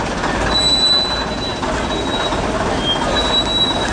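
Vintage London Transport single-deck bus moving off slowly with its diesel engine running, and several short high squeals from its brakes.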